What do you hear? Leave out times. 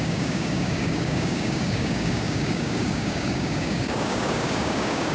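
Waterfall rushing in a steady roar of falling water.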